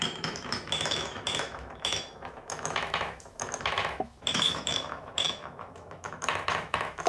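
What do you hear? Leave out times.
Marbles rolling and clattering through the grooves, drops and tunnels of a Cuboro wooden block marble run.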